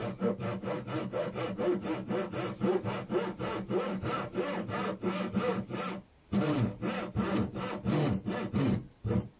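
Japanese backsaw crosscutting a small hardwood block held in a vise, with rapid, even saw strokes. The strokes break off briefly about six and a half seconds in, then resume.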